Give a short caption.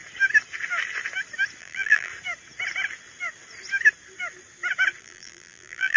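Quail lure call.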